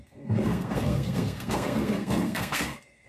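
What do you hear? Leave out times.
Wire whisk beating eggs and sugar by hand in a small ceramic bowl, its wires rattling fast against the bowl.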